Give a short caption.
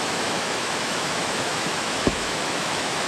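Steady rushing of a waterfall in winter.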